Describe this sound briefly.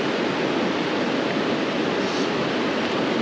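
Steady rush of flowing stream water, an even hiss that holds at one level with no breaks.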